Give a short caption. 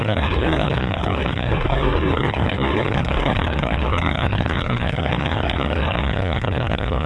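Kawasaki Brute Force 750 ATV's V-twin engine with a Muzzy aftermarket exhaust, running loudly under way on a rough trail, its pitch rising and falling with the throttle.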